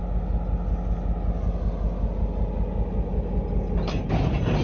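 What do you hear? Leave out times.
G22 diesel locomotive's engine running loud and steady.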